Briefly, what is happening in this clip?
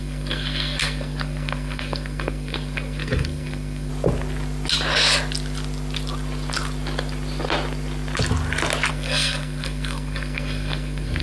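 Close-up chewing and crunching of crispy KFC fried chicken coating: scattered crackles and wet mouth sounds, with some louder bites. A steady low electrical hum runs underneath.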